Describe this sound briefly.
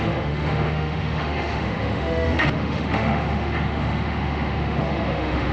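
Hitachi long-reach excavator running as it swings and raises its boom.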